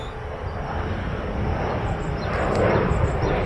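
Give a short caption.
Aircraft passing over.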